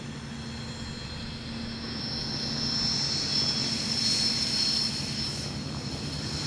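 Airplane engines running, a low rumble with a steady high whine that grows louder from about one and a half seconds in as the aircraft draws nearer.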